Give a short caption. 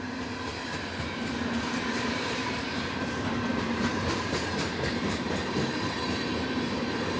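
Freight train's multi-chime locomotive air horn sounding a short blast.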